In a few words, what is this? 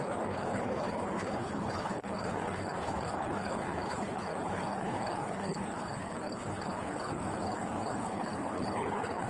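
ambience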